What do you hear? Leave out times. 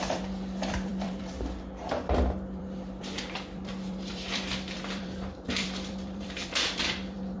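Paper and plastic packaging being handled while a cardboard box is unpacked: a sheet of paper unfolded, with scattered rustles and crinkles.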